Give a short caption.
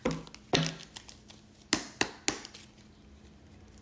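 A tarot deck being shuffled and handled.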